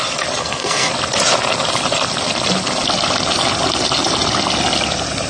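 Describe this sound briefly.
Chicken curry bubbling and sizzling in a steel kadai over a wood fire while a metal ladle stirs it.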